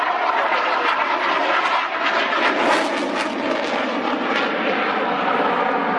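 Saab JAS 39 Gripen fighter's single jet engine, loud and steady in a display manoeuvre.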